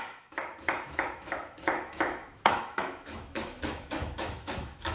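Kitchen knife chopping an onion on a wooden chopping board: a steady run of knife strokes, about three to four a second, with a couple of harder knocks among them.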